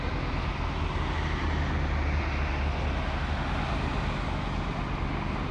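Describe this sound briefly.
Emergency vehicles driving along a motorway, with steady engine and tyre noise.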